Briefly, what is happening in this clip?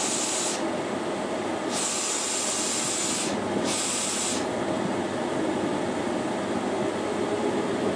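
A pothole patching machine running steadily, heard from inside the operator's cab.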